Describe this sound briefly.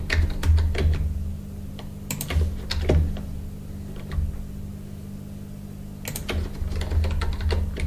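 Computer keyboard keys and mouse buttons clicking softly in short clusters, over a low steady hum.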